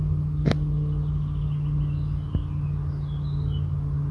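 Steady low hum, with faint bird chirps in the background from about halfway through and a sharp click under a second in.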